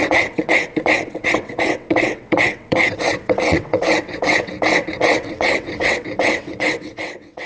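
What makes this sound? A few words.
travisher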